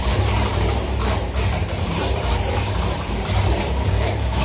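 Big block Chevy V8 running steadily at idle on an engine dyno, with a deep low rumble.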